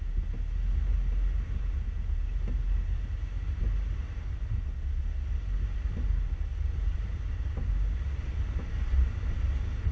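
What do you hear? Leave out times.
Four-wheel-drive vehicle crawling over a rocky wash: a steady low rumble of the drivetrain and tyres, broken by irregular knocks and jolts as the wheels go over rocks, with wind buffeting the microphone.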